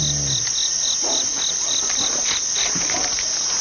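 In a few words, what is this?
macaque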